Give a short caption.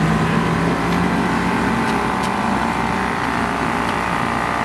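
An engine running steadily.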